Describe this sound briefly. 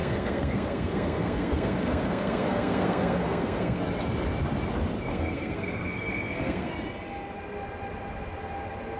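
A train running past close by: wheels clattering over rail joints and points.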